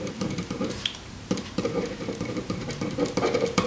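Marker pen writing on paper: a run of short, quick scratching strokes as the letters are drawn.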